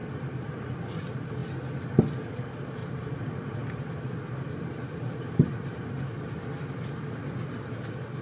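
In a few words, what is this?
metal parts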